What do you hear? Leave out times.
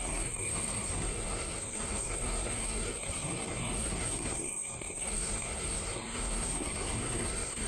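Canal express boat under way at speed: its engine running loud and steady under the rush of water churning alongside the hull, with a thin, steady high whine over it.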